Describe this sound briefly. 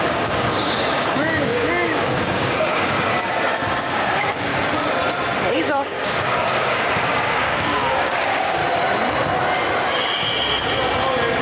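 Basketballs bouncing on a hardwood gym floor, with a few sharp bounces standing out, over indistinct voices echoing around the gym hall.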